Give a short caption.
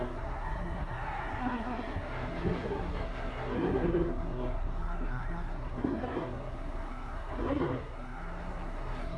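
Heavy vehicle engine running steadily.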